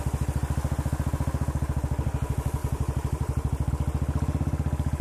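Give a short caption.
Royal Enfield Bullet single-cylinder engine running at a steady, even beat with no change in pitch.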